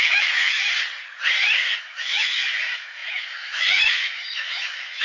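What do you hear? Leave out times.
Gang-gang cockatoo calls: a long run of harsh, rasping calls, dense and overlapping in places.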